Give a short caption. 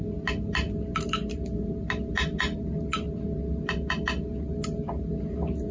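About a dozen short, sharp, irregular clicks and taps from a small dropper bottle being handled, its dropper cap knocking against the bottle while binder is dispensed.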